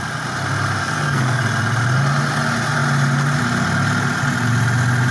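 Off-road vehicle engine idling, its pitch rising a little for a couple of seconds about half a second in, then settling back to a steady idle.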